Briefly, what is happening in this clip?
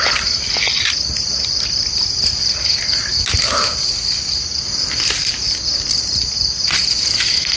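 Steady, faint, high-pitched chorus of crickets chirping at night, with a few sharp clicks and light rustles as plastic mesh frog traps are handled.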